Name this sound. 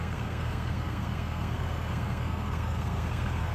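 tractor engine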